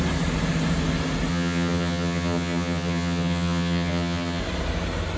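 Class 166 Turbo diesel multiple unit pulling away, its underfloor diesel engines giving a steady low drone that fades a little toward the end as the train moves off.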